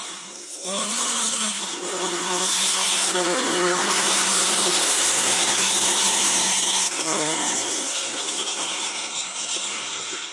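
Off-road race vehicle's engine running hard as it passes on a dirt course. The pitch wavers over the bumps and the sound builds to its loudest mid-way, then drops off suddenly about six and a half seconds in.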